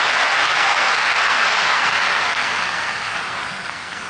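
Congregation applauding after a line of the sermon, the clapping swelling at first and then slowly dying away.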